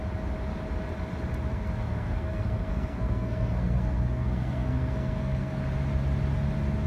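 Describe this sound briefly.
City transit bus engine running as the bus creeps up to the stop, its low rumble growing louder.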